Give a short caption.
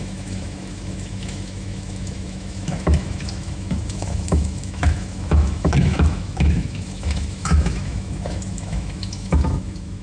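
Kitchen work sounds over a steady low hum.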